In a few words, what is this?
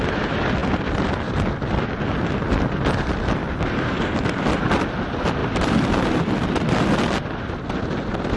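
wind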